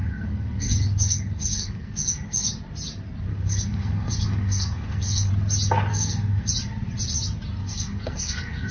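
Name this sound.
bird chicks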